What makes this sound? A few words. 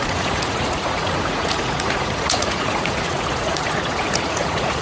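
river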